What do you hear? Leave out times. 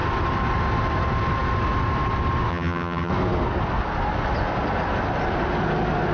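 Onboard sound of a Sodi rental racing kart's four-stroke engine at racing speed.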